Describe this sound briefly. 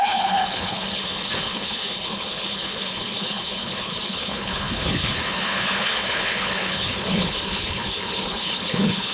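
BR Standard Class 4 tank steam locomotive hissing steam steadily as it stands ready to start.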